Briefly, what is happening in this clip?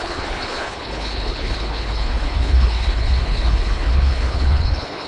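Wind buffeting the microphone.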